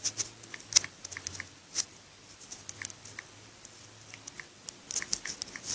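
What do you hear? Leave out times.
Typing on a tablet's touchscreen keyboard: quick, faint runs of fingertip taps with short clicks, in bursts of a few keys at a time.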